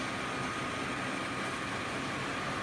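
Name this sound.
inkjet printer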